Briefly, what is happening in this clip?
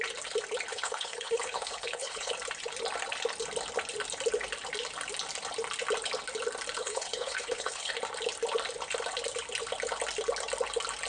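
Kelkay Sitting Frog Sand Spitter fountain running: a thin stream of water spouting from the frog's mouth and splashing steadily into the water below.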